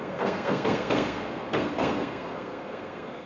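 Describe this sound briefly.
Wheels of passing passenger coaches running over rail joints on a steel girder bridge: a steady rumble with repeated groups of clickety-clack, two or three clicks at a time as each bogie crosses a joint.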